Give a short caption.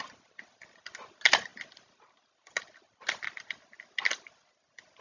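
Irregular clicks and rattles of a tripod's phone-holder clamp being turned and adjusted by hand.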